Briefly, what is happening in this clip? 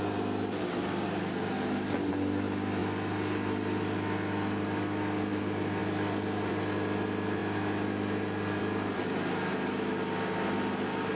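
Electric-motor-driven feed grinder running steadily under load while grinding organic waste into mash: a constant machine hum with a dense grinding noise over it.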